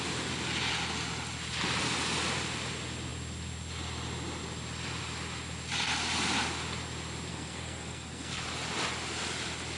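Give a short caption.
A motorboat's engine hums steadily while water splashes against the hull in several short rushes.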